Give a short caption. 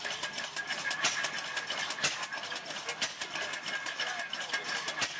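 Antique single-cylinder stationary gas engine, a hopper-cooled putt-putt engine with heavy flywheels, running steadily with a continuous train of rapid knocks from its firing and valve gear.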